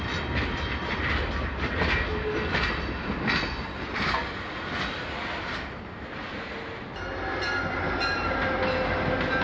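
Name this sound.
freight train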